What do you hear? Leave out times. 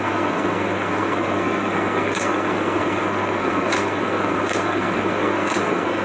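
LGP-30 vacuum-tube computer running with a steady hum and scattered sharp clicks.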